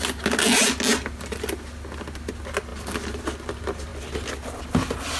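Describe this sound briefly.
Zipper of a semi-hard, carbon-fibre-look gimbal case being drawn open around its edge in several pulls.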